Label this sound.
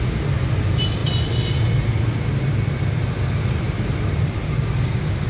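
traffic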